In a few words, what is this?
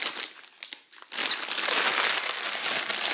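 plastic bag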